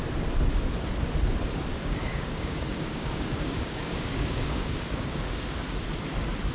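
Wind buffeting the microphone outdoors: an unsteady low rumble over a steady rushing hiss.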